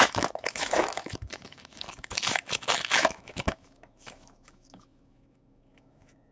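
Foil trading-card pack wrapper crinkling and crumpling in the hands for about four seconds, then a few faint ticks before it goes quiet.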